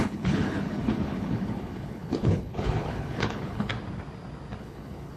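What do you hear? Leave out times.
Aerial firework shells bursting.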